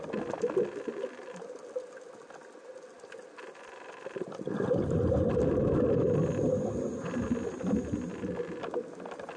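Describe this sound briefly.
Scuba diver's regulator exhaust: five surges of rushing exhaled bubbles at uneven intervals, with quieter stretches between, heard underwater.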